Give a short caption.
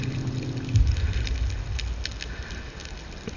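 Water noise with faint crackles and clicks.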